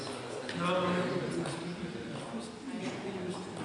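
Indistinct chatter of several people talking in a large sports hall, with a few faint clicks scattered through it.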